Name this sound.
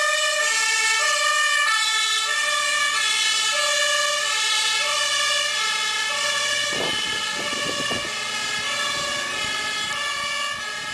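fire engine siren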